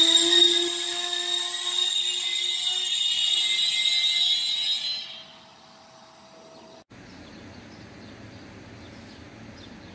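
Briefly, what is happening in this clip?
Wheels of an Intercity passenger train squealing high-pitched against the rails as the coaches run past.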